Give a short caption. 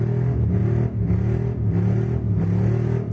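Off-road vehicle engines revving up and down over and over in deep mud: the Argo 8x8 amphibious ATV's liquid-cooled Kohler V-twin.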